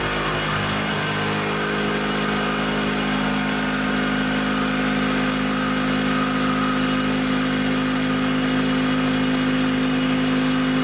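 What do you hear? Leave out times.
CNC milling machine's spindle running and an end mill cutting a metal block, with the steady hiss of mist coolant spraying onto the cut.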